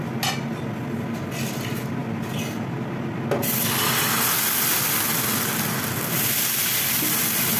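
Ragi (finger millet) dosa batter sizzles as it hits a hot non-stick pan, starting suddenly about three seconds in. A steel ladle rubs over the batter as it is spread in circles, and the hiss swells twice.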